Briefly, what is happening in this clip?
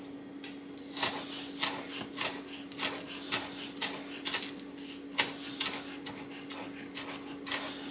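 Knife striking a plastic cutting board while dicing onion. A few scattered cuts come first.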